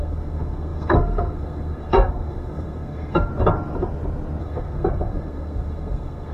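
Steel roller camshaft being slid by hand into the engine block's cam bearings, its lobes and journals clinking against the bearings and block about six times, a few of the knocks with a short metallic ring.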